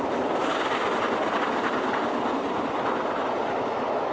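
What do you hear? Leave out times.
LMS Royal Scot class 46115 Scots Guardsman, a three-cylinder 4-6-0 steam locomotive, working hard uphill with a strange high-pitched steam noise over its exhaust.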